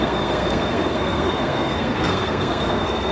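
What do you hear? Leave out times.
150-ton rubber moulding hydraulic press running: a steady mechanical whine with a constant high tone.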